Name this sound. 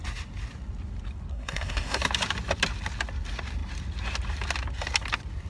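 chewing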